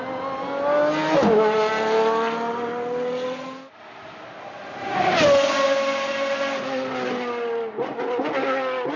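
Pagani Zonda R's 6-litre Mercedes-AMG V12 at high revs, passing close by twice. Each time the engine note drops sharply in pitch as the car goes past, then trails away.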